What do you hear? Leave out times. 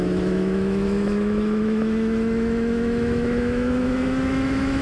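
Motorcycle engine running under way.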